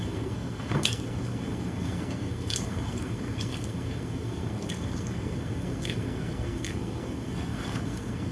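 Close-up eating sounds: chewing of Chinese takeout food, with short moist clicks scattered throughout and one sharper click about half a second in, over a low steady background hum.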